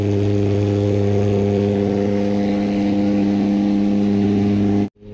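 A steady machine hum at one unchanging low pitch, loud. It cuts out briefly near the end and comes back quieter.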